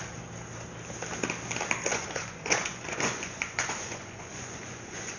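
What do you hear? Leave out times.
Scattered crinkling and rustling handling noise close to the microphone, made up of many small irregular clicks and crackles.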